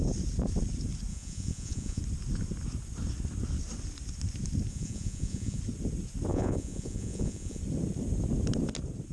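Wind buffeting the handheld camera's microphone in a low, uneven rumble, with irregular footsteps crunching in snow.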